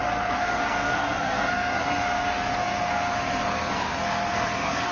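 Farm tractor engines running at low speed as tractors towing wagons drive slowly past, with a steady high whine over the engine noise.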